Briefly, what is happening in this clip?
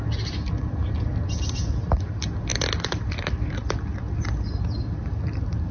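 Cat crunching dry kibble.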